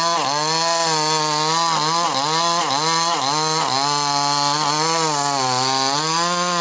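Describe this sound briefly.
Two-stroke petrol chainsaw at high revs cutting into a curved rambutan log, its engine pitch wavering as the chain bites.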